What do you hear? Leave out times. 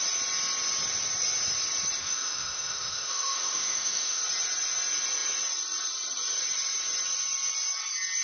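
Table saw cutting lengthwise through timber boards to make the tongue-and-groove joints.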